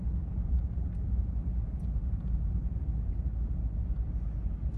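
Steady low rumble of a vehicle driving slowly on a paved road, heard from inside the cab, with a few faint ticks.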